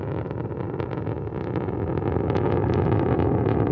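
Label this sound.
rocket engine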